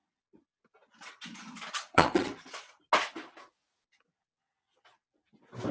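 Off-camera rummaging and handling of objects, with two sharp knocks about one and a half and two and a half seconds in and another scrape-like burst near the end, as a ruler is fetched.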